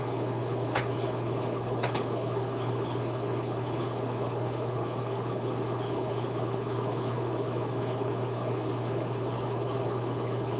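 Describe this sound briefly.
Steady low mechanical hum, with four light clicks.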